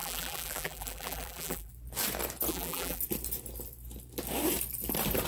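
Metal zipper on a Coach Alice tote being pulled along its track, in several rasping strokes broken by short pauses, with handling rustle of the bag.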